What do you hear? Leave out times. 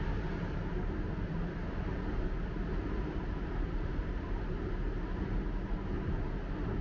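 Budapest M1 Millennium Underground train running between stations, heard from inside the car: a steady, loud rumble of wheels on track with faint whining tones above it.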